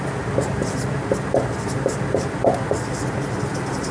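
Marker writing on a whiteboard: a run of short, light strokes and taps from about half a second in to about three seconds in.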